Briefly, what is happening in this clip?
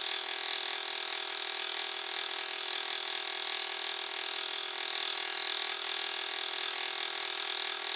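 Milling machine running steadily with a dovetail cutter cutting a cast iron cross slide, giving a constant whine of several tones over a light cutting hiss as the table feeds the work along.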